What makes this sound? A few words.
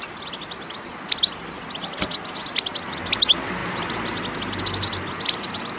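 goldfinch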